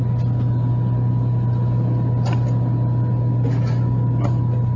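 Snack vending machine humming steadily, with a faint high steady tone above it and a few light clicks of its selection buttons being pressed, about two and a half, four and four and a half seconds in.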